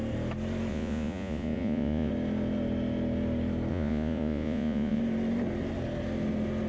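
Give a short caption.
Can-Am Renegade 800 quad's Rotax V-twin engine running close-up as the quad is ridden along a rough trail.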